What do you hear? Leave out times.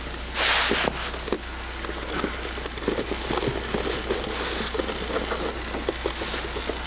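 Toy train running around its oval track, a steady hissing whir from its small motor and wheels, broken by a few sharp knocks.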